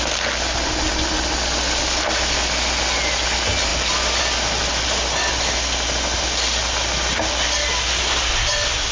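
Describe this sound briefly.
Wok cooking over a high-powered gas burner: a steady hiss of flame and sizzling food, broken by frequent sharp clanks of a metal ladle and spatula striking and scraping the wok.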